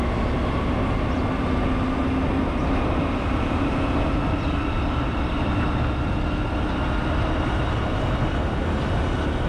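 Steady riding noise from a moving vehicle: a low wind rumble on the microphone and an engine hum that rises slowly in pitch as the vehicle gathers speed.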